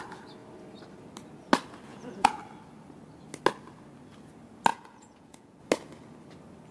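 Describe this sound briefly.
Pickleball rally: a hard plastic pickleball popping off solid paddles and bouncing on the hard court.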